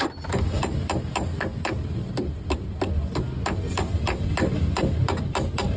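Rapid, even clicking, about four clicks a second, from the starter solenoid of a Mitsubishi 4D56 diesel as the starter fails to turn the engine over. The engine will not rotate since a new camshaft was fitted.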